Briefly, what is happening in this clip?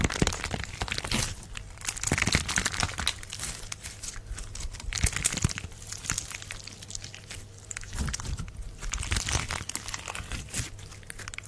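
Clear slime packed with small plastic clothespins being squeezed and kneaded by hand.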